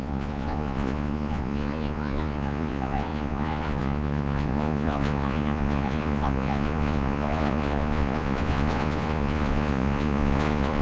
Soundscapes > Other
250727 100841 PH Filipino people travelling in a truck trailer
Filipino people travelling in a truck trailer. Here we are with a group of Filipino people (men, women and children) chatting and travelling in the trailer of a big truck (usually used to carry coco nuts or bananas), on the way to a river in which every one will swim and enjoy ! Of course, this is certainly not a regular transportation, and it is not allowed to travel in such a manner, but it might happen, and I didn’t want to miss the opportunity to record such a special trip ! ;-) Recorded in July 2025 with a Zoom H5studio (built-in XY microphones). Fade in/out applied in Audacity.